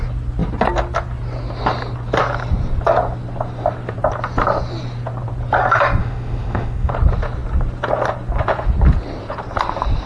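Irregular knocks, taps and rustles of a body-worn action camera being jostled as its wearer moves about and handles things, over a steady low hum that drops away near the end.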